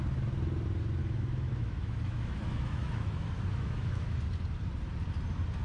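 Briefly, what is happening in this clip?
Steady low rumble of street traffic, even and unbroken.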